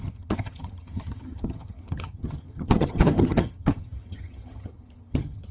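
A cardboard shipping case being opened and handled on a table: scraping, tearing and repeated knocks, loudest and busiest between about two and a half and three and a half seconds in.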